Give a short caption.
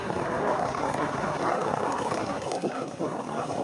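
A small open two-seater trials car's engine revving up and down repeatedly as it struggles for grip on a grassy slope.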